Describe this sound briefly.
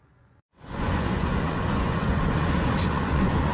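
Wind rushing past the open window of a moving car, mixed with road noise.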